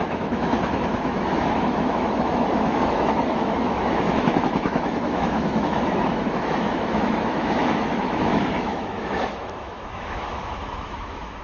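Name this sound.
passenger train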